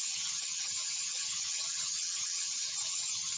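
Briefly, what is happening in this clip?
Cubes of beef searing in hot olive oil in a heavy pot, left undisturbed to brown. A steady, high sizzling hiss with small irregular pops.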